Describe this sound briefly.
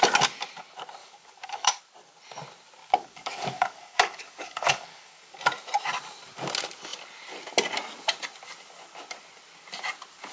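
Hands forcing stiff electrical wires into the screw terminals of a plastic surge-protector enclosure: irregular clicks, taps and knocks of wire, metal and plastic, with rustling handling noise in between and a few sharper knocks.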